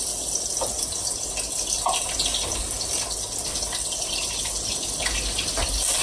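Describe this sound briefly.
Hot oil sizzling in a frying pan as egg-and-flour-coated pieces of white fish fry.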